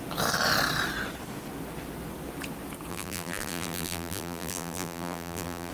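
A person biting into a lettuce wrap of raw fish, with one loud crisp bite about half a second in. It is followed by close-up chewing: many small wet clicks and crunches of lettuce.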